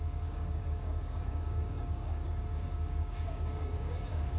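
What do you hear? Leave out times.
Diesel locomotive running with a steady low rumble at the station.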